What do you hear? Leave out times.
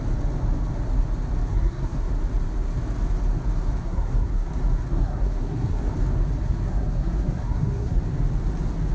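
Inside the cabin of a 2019 BMW X1 cruising at highway speed on a wet road: a steady low rumble of tyres, wind and engine.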